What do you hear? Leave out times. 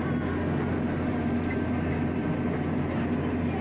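Claas Axion tractor's diesel engine running steadily under load at about 1,770 rpm while pulling a plough, heard from inside the cab as an even, constant drone.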